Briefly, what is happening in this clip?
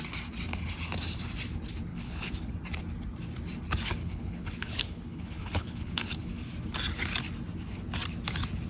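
Magic: The Gathering cards, many of them foil, slid and flicked one at a time through a handful: irregular soft clicks and rustles of stiff card stock rubbing and snapping against card.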